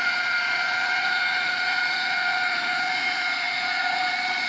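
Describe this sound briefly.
Small homemade ducted coaxial copter hovering: its electric motors and propellers give a steady high-pitched whine with overtones.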